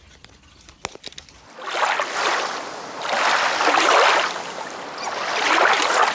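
A sharp click about half a second in, then water splashing and gurgling in three swelling surges as the induction heater's coolant pump pushes water and trapped air through a hose into a water jug, purging air from the cooling loop.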